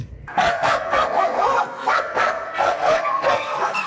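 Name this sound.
animal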